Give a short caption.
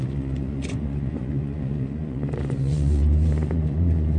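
Road and engine noise inside a moving car: a steady low rumble that swells a few times.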